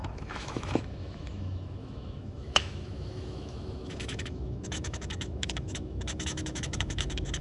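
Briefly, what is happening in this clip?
Scratching and scraping, in long stretches of fine rapid ticks, with a few sharp knocks scattered through it.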